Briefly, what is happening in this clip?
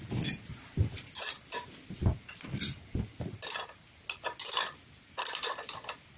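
Irregular light metallic clicks and clinks, about a dozen short taps, some in quick clusters, from metal parts and fittings being handled by hand.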